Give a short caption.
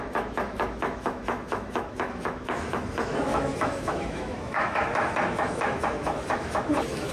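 Chef's knife dicing onion on a plastic cutting board.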